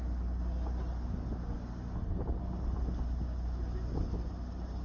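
Kioti CK35 compact tractor's three-cylinder diesel engine running steadily while driving a rear-mounted Kersten sweeper brush over dirt, with a few light knocks in the middle.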